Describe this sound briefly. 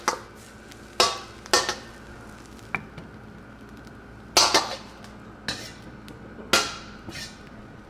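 Metal ladle clanking and scraping against a wok while fried rice is stir-fried: a dozen or so sharp clanks at uneven intervals, with quieter gaps between.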